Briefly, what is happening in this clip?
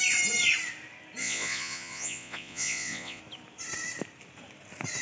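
Goat bleating, four calls in a row, the first the longest.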